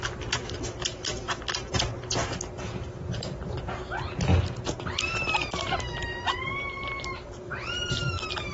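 A kitten sucking milk from a feeding bottle's nipple, with quick wet sucking clicks, then a kitten mewing twice in long, wavering cries, about four and a half and seven and a half seconds in.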